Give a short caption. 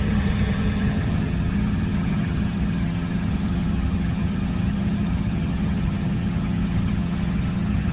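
Gyroplane engine and propeller droning at a steady pitch in flight, heard from the cockpit.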